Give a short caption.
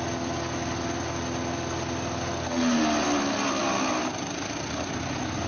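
Petrol engine of a GTS 1500E chipper-shredder running at speed.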